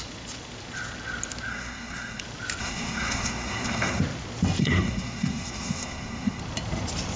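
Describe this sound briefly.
Small steel Allen wrenches clicking and clinking as they are worked out of a plastic holder and handled.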